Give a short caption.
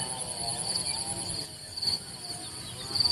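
Insects chirring in a steady, pulsing high trill over a low rumble, with a faint wavering tone underneath.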